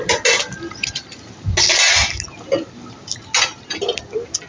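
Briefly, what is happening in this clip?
Mouth chewing on a hard wooden chewing stick to soften it: irregular wet clicks and small crunches of teeth on wood and saliva.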